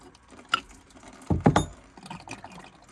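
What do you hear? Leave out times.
Wrench working the 11/16 drain plug loose on a PCM marine engine's exhaust manifold: scattered metallic clicks and taps.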